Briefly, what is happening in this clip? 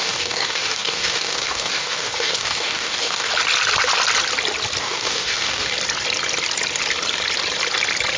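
Shallow brook running steadily over its bed in a narrow channel.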